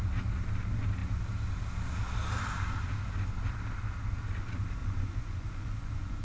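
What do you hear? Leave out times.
BMW 420 convertible driving with its roof down: a steady, loud low rumble of wind and road noise, with a few brief swells of higher hiss.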